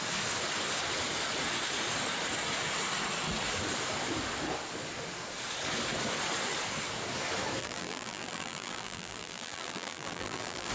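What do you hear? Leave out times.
Ocean surf breaking on a beach.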